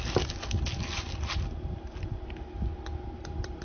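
Clear plastic bag crinkling as a plastic bangle is pulled out of it, densest in the first second and a half, followed by a few light scattered clicks and rustles as the bangle is handled.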